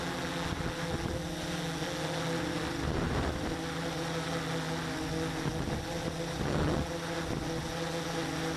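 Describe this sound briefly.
Model aircraft's motor and propeller droning steadily, heard from a camera on board the plane.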